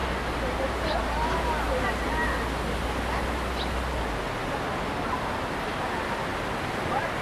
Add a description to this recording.
Tourists, Forest and Wind, Zoom H2n MS+XY